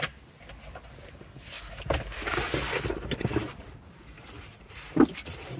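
Hands working the steering-column clock spring unit's plastic electrical connector and its locking tab: soft rustling and scattered small plastic clicks, with one sharper click a little after five seconds in.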